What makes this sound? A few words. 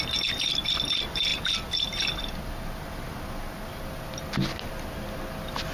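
glass jar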